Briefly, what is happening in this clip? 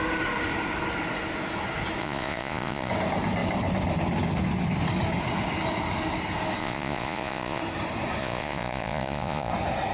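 Freight train of double-deck car-carrier wagons passing close by.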